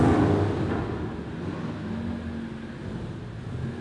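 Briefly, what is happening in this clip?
Car engine revving in a few throttle blips over a steady idle, inside a concrete parking garage.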